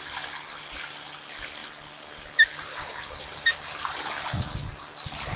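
Steady outdoor hiss with two short, high chirps about two and a half and three and a half seconds in. Low rumbles of wind on the microphone follow near the end.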